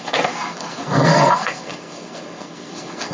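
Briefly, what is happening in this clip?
A wolf hybrid and an Alaskan Malamute growling in rough play: three longer growls.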